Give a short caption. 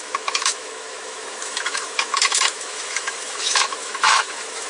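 Front Runner Wolf Pack plastic boxes and wooden legs being handled and fitted together.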